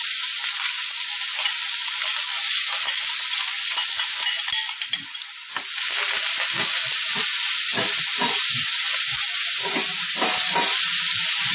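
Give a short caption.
Chopped onion, shallots, curry leaves and ginger sizzling as they drop into hot oil in a stainless steel pan, with a metal spoon scraping and tapping against the pan as they are stirred.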